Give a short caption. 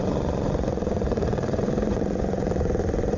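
Saito FG-40 40cc four-stroke gasoline engine of a large RC Spitfire model running.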